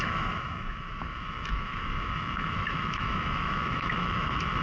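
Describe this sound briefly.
Underwater sound picked up by a GoPro Hero 10 in its housing in river water: a low, muffled rumble of moving water with a steady hum over it and scattered faint clicks.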